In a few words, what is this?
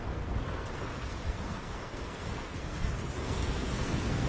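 ocean waves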